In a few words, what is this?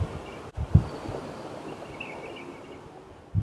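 ambience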